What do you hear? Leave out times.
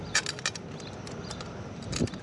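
Scattered small metallic clicks and rattles from a cordless drill/driver and parts being handled in an AC condenser's electrical panel, over a steady background hiss; the drill's motor is not heard running.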